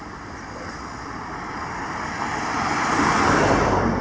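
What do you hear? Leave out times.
A car passing by on the road.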